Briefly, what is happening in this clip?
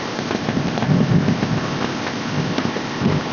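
Steady rain with many close drops ticking, over the continuous rush of a flooded stream in spate.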